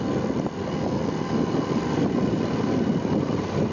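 Strong wind buffeting the microphone over choppy lake water: a gusty, uneven rumble.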